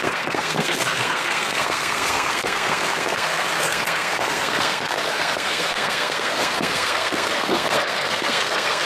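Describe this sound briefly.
Small creek running steadily, an even rush of flowing water, with scattered light crunches of footsteps in snow.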